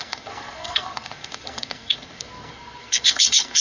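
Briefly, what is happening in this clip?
Caged small birds, Java sparrows and budgerigars, chirping in rapid runs of short, sharp high calls. The calls come in several bursts.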